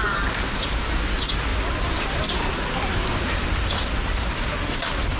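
Steady high-pitched insect drone, with a short warbling bird call near the start and a few brief bird chirps, more of them near the end.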